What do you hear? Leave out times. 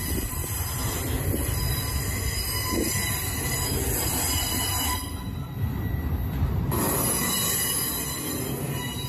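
Double-stack container well cars of a slow freight train rolling past with a steady low rumble and a high-pitched wheel squeal.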